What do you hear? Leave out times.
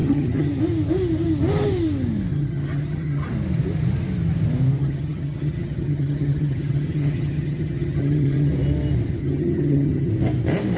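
A large pack of motorcycles idling together while riders blip their throttles.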